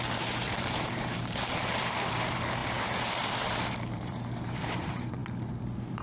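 Tissue paper rustling and crinkling as it is handled around a porcelain box for about four seconds, then quieter, with a couple of light clicks.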